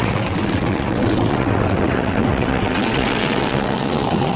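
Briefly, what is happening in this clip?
PDQ ProTouch Tandem automatic car wash working on a pickup truck, heard from inside the cab: rotating brushes scrubbing and water spraying on the body and glass.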